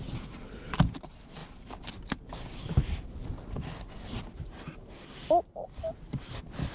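Rustling, scraping and repeated knocks as a heavy box is handled and opened, with a brief high squeak about five and a half seconds in.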